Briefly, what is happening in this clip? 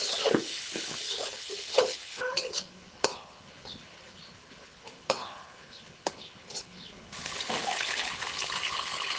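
Shredded banana flower and onions frying in oil in a metal kadai, sizzling steadily while a metal spatula stirs and scrapes the pan.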